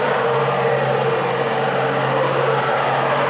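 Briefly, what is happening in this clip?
Avid Benchtop Pro CNC gantry making two rapid traverses at maximum rapid speed, X and Y moving together.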